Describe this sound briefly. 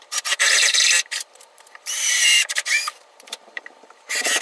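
Cordless drill with a number 8 countersinking bit boring countersunk screw holes into wooden joists.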